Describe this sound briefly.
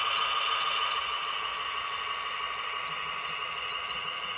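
Model railway locomotive's onboard sound decoder playing a steady engine sound through its small speaker as the train runs into a siding.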